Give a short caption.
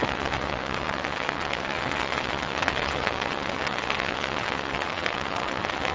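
Rain falling, a steady hiss dotted with many small drop ticks.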